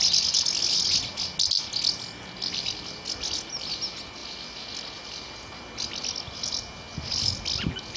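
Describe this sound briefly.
A large flock of house martins calling.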